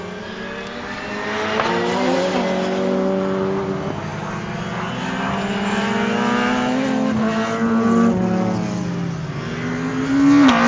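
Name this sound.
car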